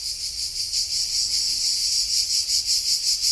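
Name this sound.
cicada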